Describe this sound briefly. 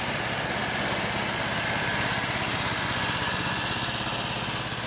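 Gasoline engine of a homemade bandsaw mill running steadily.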